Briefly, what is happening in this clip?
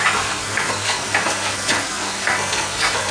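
Hand-pumped hydraulic engine hoist being worked to lift the engine.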